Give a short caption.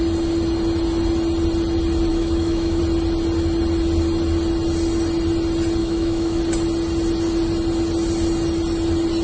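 A steady, unchanging hum on a single pitch over a constant hiss, with no blast or impact heard.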